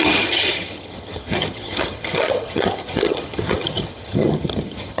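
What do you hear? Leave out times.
Fish stick being worked through a channel in a convertible top's fabric: a run of short, irregular scraping and rubbing strokes.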